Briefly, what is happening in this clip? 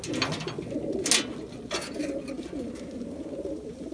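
A crowd of racing pigeons cooing continuously inside their transport crates, with a few sharp metal clicks scattered through as the crates' sheet-metal doors are unfastened for the release.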